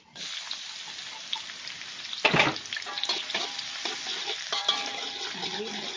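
Sliced shallots dropped into hot oil in a wok, with a loud burst of sizzling about two and a half seconds in. They then keep frying with a steady sizzle while a metal spatula stirs and scrapes against the wok.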